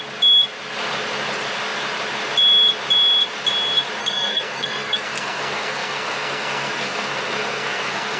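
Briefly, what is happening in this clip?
Truck's Cummins diesel engine idling steadily, heard from inside the cab.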